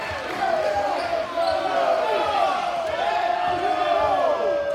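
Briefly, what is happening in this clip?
Basketball game in a gym: a ball dribbling on the hardwood and many shouting voices from players and crowd, echoing in the hall.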